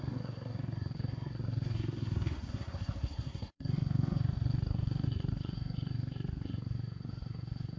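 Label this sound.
motorbike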